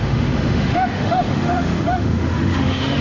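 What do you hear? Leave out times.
A group of motorcycles setting off together, engines running and revving, with horns sounding.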